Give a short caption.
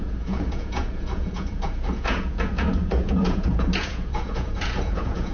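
Granular bonsai substrate being worked in around a tree's root ball with a chopstick: irregular gritty scratching and sharp little clicks, with a few duller knocks, over a low steady hum.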